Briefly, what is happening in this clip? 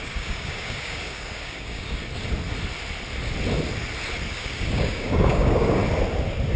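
Wind rushing over the microphone with the hiss of skis sliding over snow on a downhill run.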